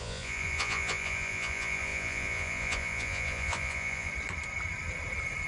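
Compressed air hissing into a pneumatic bellows (air bag) jack as it lifts the rear suspension hub to load the new coil spring: a steady hiss with a high whistle, with a few sharp clicks.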